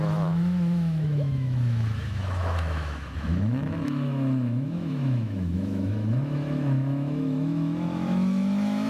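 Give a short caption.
Toyota Corolla AE86 rally car's four-cylinder engine revving hard, its pitch repeatedly climbing and falling with gear changes and lifts as it drives through the stage.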